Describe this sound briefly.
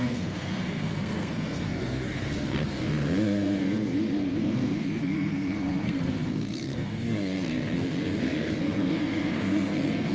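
Several motocross bikes racing, their engines overlapping and revving up and down continuously.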